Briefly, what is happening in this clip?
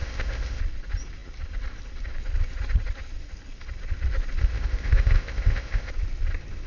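Mountain bike descending a stony, leaf-covered forest singletrack, picked up by a camera riding along with it: a steady low rumble of wind and vibration, with tyres crunching over dirt and stones and the bike rattling and clattering over bumps all the way through.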